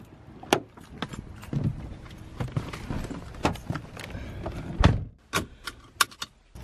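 Keys jangling and handling noises as someone gets into a Volkswagen Beetle, with a heavy thump of the door shutting about five seconds in. Then two sharp clicks of the seatbelt buckle, and a steady low hum starts near the end.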